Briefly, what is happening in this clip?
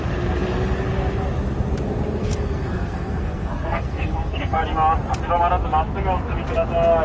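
Road traffic dominated by large diesel route buses driving through an intersection.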